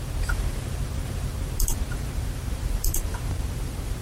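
Two faint computer mouse clicks about a second and a quarter apart, each a quick double tick of press and release, opening the Document Setup dialog; between them, near silence.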